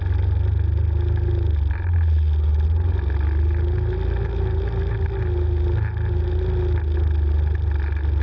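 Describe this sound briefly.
Can-Am 1000 quad's V-twin engine running as the ATV is ridden over a rough trail, with a deep rumble and an engine note that rises and falls with the throttle.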